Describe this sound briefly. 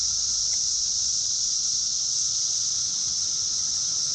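A loud, steady, high-pitched drone of cicadas in the summer trees, unbroken throughout.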